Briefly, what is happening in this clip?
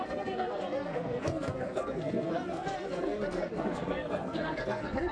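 Many people talking at once: a steady, loud babble of overlapping voices, with no single speaker standing out.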